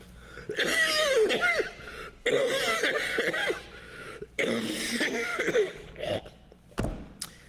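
A man coughing and clearing his throat in three bouts of about a second each, with a short thump near the end.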